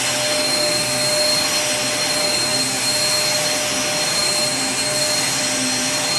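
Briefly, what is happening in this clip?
Upright bagged vacuum cleaner running steadily: an even rush of air with a constant motor whine.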